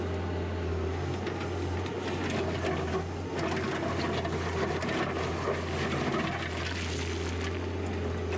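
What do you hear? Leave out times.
Hydraulic excavator's diesel engine running as a steady low drone while its steel bucket scrapes, scoops and tips broken rock, with irregular clattering and crunching of stones.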